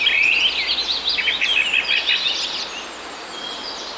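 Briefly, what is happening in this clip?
Several birds chirping and singing together in a dense chorus of rapid, high, repeated notes that swell and fade in waves.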